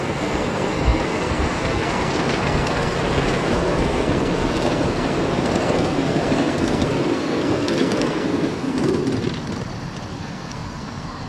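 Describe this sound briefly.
A 7½-inch gauge miniature passenger train with riders aboard rolling past on its track, its wheels making a steady rumble that builds, holds.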